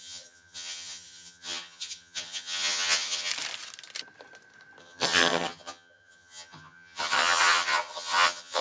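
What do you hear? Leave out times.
Objects being handled at close range: irregular knocks and thunks with bursts of crinkling, rustling packaging, and a faint steady high tone underneath.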